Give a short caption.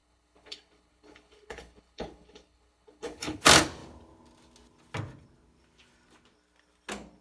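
Steel mounting plate knocking and clanking against the car's sheet-metal firewall as it is fitted into place: a string of sharp knocks.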